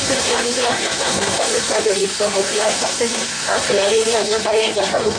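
Metal slotted spoon stirring and scraping around an aluminium wok, with a wavering squeaky pitch, while hot ghee and water sizzle and bubble in the pan.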